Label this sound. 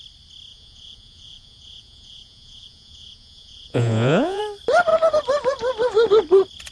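tractor engine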